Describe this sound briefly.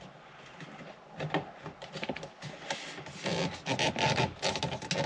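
A steering-column component being worked by hand to snap into place: irregular clicks, taps and scraping.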